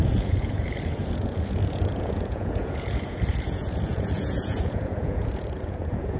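Fishing reel cranking with a dense, steady mechanical clicking while a large fish is on the line.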